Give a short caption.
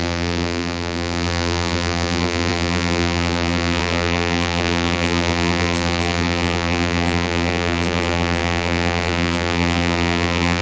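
O gauge model trains rolling along three-rail tubular track, a steady rolling rumble and hiss of metal wheels on the rails as the passenger cars pass close by.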